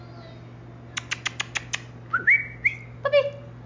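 A person calling a puppy: a quick run of six kissing clicks, then a whistle that rises and holds briefly, twice, and a short high-pitched call near the end.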